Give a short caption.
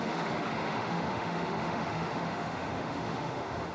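Running noise inside a Matterhorn Gotthard Bahn metre-gauge train, with a repeated knocking from under the floor caused by a flat spot on a wheel.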